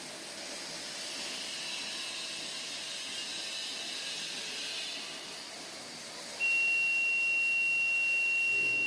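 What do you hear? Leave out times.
Industrial toilet-paper and kitchen-towel rewinder running with a steady mechanical whir.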